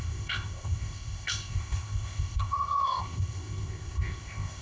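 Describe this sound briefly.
Young monkey calling for its mother while it eats: many short, sharp, high chirps.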